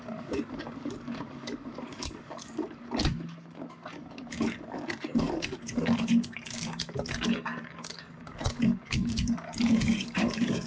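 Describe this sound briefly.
Twin-shaft industrial shredder chewing on a pair of large Celestron binoculars: irregular cracking and crunching over a steady motor hum.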